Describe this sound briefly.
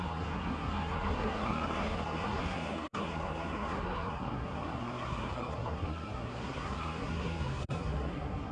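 Steady city street traffic noise from passing vehicles.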